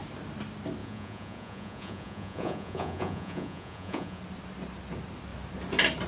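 Scattered light clicks and metallic taps of a ratchet and socket being worked onto a nut up under a car fender, over a faint steady low hum.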